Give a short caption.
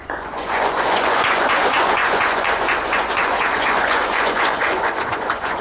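Audience applauding.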